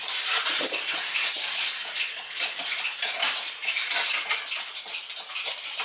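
Brass plate of a Gustav Becker clock movement being handled and seated on its pillars: scattered, irregular light metallic clicks and taps over a faint rustle, the sharpest about three and a half seconds in.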